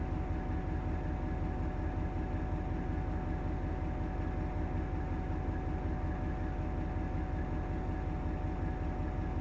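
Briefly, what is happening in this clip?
Hastings DEMU's English Electric four-cylinder diesel engine running steadily, heard from the driving cab, with a low rhythmic beat and a constant whine over it.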